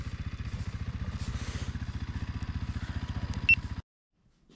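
Fantic Supermoto 125 single-cylinder motorcycle engine idling with a steady, rapid even pulse, cutting off abruptly about four seconds in.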